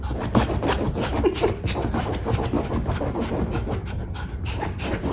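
Miniature poodle digging at a fabric couch cushion with one paw: a run of quick, irregular scratching strokes of claws on upholstery, with the dog panting, worn out from play.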